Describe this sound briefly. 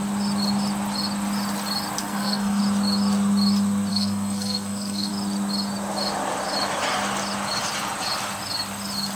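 Insect chirping in high, evenly repeated pulses, over a steady low hum.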